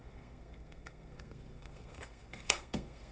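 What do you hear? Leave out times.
A tarot deck being shuffled by hand: soft scattered swishes and clicks of cards.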